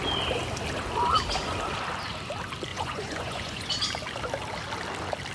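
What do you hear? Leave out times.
Water trickling in a shallow stream.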